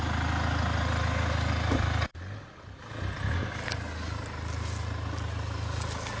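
Hyundai Terracan SUV's engine running at low revs as it crawls along a dirt off-road trail, a steady low hum. The sound cuts out abruptly about two seconds in, then the engine hum returns a little quieter.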